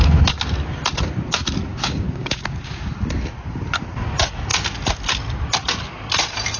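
A wooden-handled iron club hammer smashing broken plastic toys on a concrete sidewalk: about sixteen sharp cracking blows at irregular intervals, one or two a second, with a short pause around the middle.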